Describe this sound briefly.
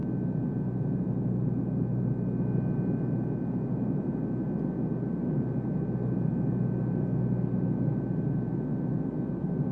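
Turboprop airliner's propellers and engines droning steadily, heard inside the passenger cabin: a strong low hum with faint steady high tones above it.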